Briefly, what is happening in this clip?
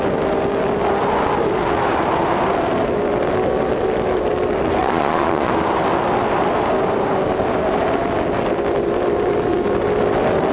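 Drone's Cobra C2213 2000kv brushless motors spinning 6 x 4.5 propellers, a steady whine whose pitch drifts up and down with the throttle, over a low rushing noise.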